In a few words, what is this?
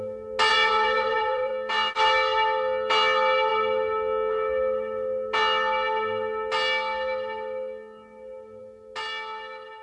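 church bell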